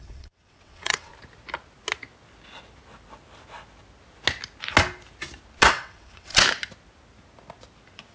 Sound effects > Objects / House appliances
Stapler stapling papers together